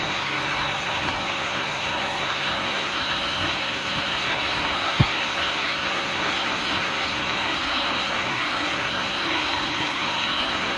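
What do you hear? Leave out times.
Robot vacuum running steadily on a tile floor: an even motor whir and brush hiss with a faint steady whine, and a few faint knocks along the way.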